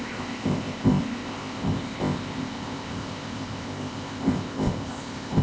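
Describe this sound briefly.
A JR West 700 series Hikari Rail Star Shinkansen pulling out of a station and passing close by: a steady hum with many short wheel clicks.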